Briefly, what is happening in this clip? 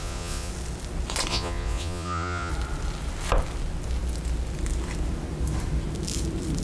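A plastic knife cuts and scrapes through a cream-frosted layered sponge cake, with soft squishing and scraping and a few sharp clicks and taps.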